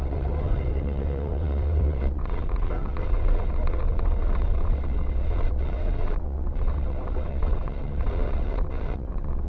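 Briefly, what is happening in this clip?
Steady low rumble of a car driving, heard from inside the cabin, with indistinct talking over it.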